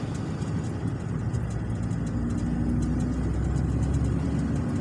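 MAN diesel truck's engine running as it drives in traffic, heard from inside the cab: a steady low drone with road rumble.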